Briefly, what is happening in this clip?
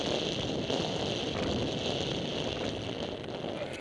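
Wind rushing over the microphone of a powered paraglider gliding down with its motor stopped, swelling and easing, with a thin high whistle that wavers now and then.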